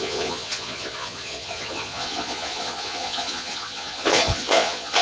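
Water running or trickling faintly, then a run of sharp splashes about half a second apart near the end, like water being sloshed or scooped by hand.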